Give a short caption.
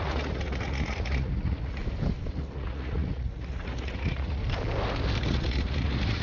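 Wind buffeting the microphone of a helmet-mounted camera on a mountain bike riding fast downhill, a steady heavy rumble.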